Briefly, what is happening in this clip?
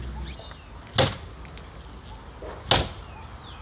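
Axe chopping dry firewood.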